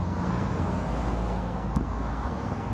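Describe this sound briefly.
Road traffic on a busy street.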